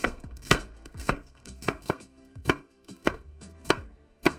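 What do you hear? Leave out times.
Chef's knife slicing an onion on a wooden cutting board.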